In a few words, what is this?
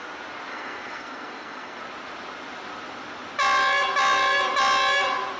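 locomotive horn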